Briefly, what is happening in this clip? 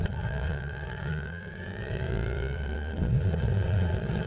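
BMW R 1150 GS's air/oil-cooled flat-twin boxer engine running under way, heard close up with wind and road noise. The engine note rises and falls with the throttle, with a few short breaks in it.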